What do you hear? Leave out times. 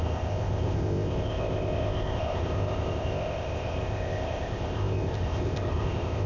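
Gehl 4625SX skid steer's engine running steadily under load, with the steady whine of the Rut 60-inch hydraulic brush cutter on top.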